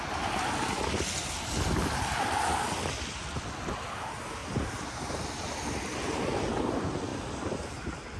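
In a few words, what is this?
wind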